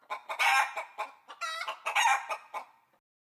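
Chicken clucking in a quick run of short calls, used as the alarm for the end of a countdown timer. It stops a little before the end.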